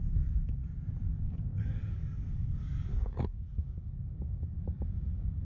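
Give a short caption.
Steady low rumble of wind buffeting the microphone.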